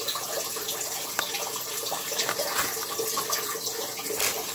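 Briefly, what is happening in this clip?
A rabbit chewing through stiff hay stems, a run of small dry crunches and clicks, over a steady hum.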